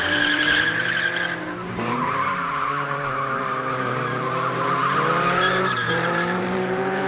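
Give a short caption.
BMW E36 Compact drifting.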